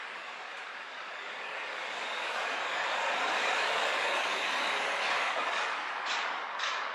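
A large vehicle passing along the street: its rushing noise rises to a peak about three and a half seconds in and fades away. Near the end, footsteps on the pavement come through at a walking pace of about two steps a second.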